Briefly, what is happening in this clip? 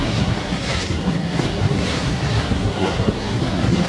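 Wind buffeting the microphone and waves rushing past the hull of a sailing yacht under sail in a 17–18 knot breeze.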